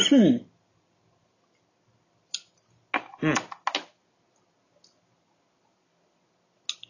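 A short breathy voice sound at the very start, then a few sharp clicks and clinks of small hard objects being handled, about two and a half to four seconds in, and one more click near the end.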